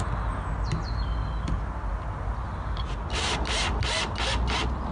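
A cordless drill driver worked against the weather vane's wooden mounting post, giving a few light knocks and then, about three seconds in, about five short rasping bursts as it bites into the wood.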